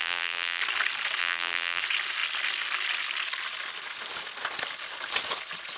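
Chicken legs deep-frying in a wok of hot oil: a steady crackling sizzle that grows quieter in the second half, with a few sharp metal clicks near the end.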